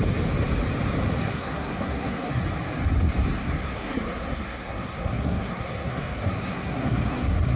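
Small waves washing onto a cobble beach, with breeze buffeting the microphone in low gusts, strongest about three seconds in and near the end.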